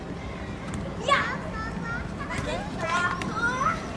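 Children's high voices shouting and calling out, with a sharp cry about a second in and a run of calls near the end, over steady low background noise.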